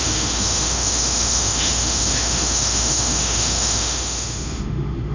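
Shower running, a steady hiss of spraying water, cut off suddenly near the end.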